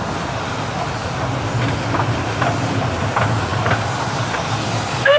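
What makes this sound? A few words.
steam whistle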